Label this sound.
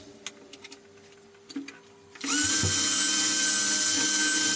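power sander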